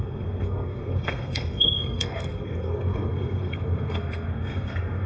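Mouth chewing and smacking on a BLT sandwich: scattered short wet clicks and smacks, the loudest about one and a half seconds in.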